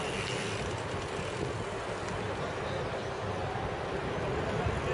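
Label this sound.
street traffic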